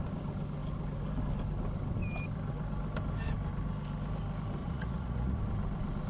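Boat outboard motor running steadily at low speed, a steady low drone. A short knock comes right at the start.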